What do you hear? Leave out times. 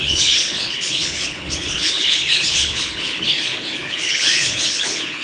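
A roomful of budgerigars chattering and chirping together: a dense, unbroken warbling twitter with many overlapping calls.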